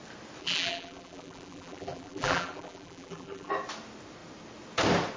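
Microwave door being opened and shut as a bowl of softened margarine is taken out: three sharp clacks spread over a few seconds, the last the loudest.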